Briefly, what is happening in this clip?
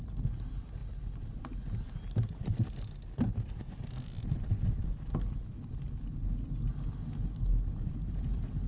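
Mountain bike rolling along a gravel forest track: a steady low rumble of the tyres on loose gravel, with scattered sharp clicks and rattles.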